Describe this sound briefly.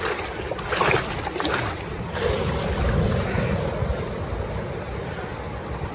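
Wind rumbling on the microphone over the wash of sea water.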